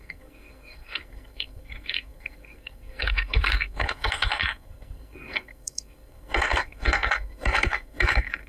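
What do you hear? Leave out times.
Typing on a computer keyboard.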